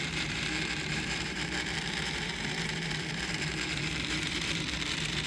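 Creality CR-10 3D printer making a loud, steady grinding buzz instead of printing, with a low hum beneath it: the sign of a fault in this unit.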